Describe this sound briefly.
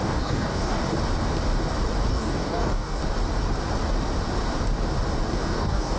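Steady low rumble of a car driving on a snow-covered road, heard from inside the cabin: engine and tyre noise with no sudden events.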